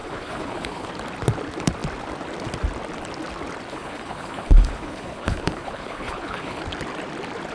neoscenes: changing the course of nature